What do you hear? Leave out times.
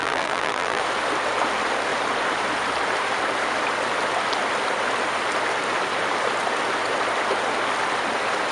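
Shallow river flowing over rocks, a steady rush of water.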